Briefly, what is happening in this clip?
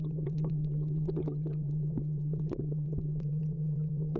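Underwater sound heard through the camera: a steady low hum with fainter tones above it, and scattered clicks and ticks.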